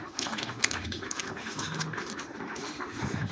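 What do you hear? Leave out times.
Hotpot broth bubbling at a boil.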